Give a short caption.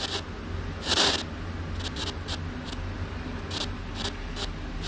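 ANC-Mini spirit box sweeping through radio stations: a low hiss broken by about six short bursts of static and chopped radio sound.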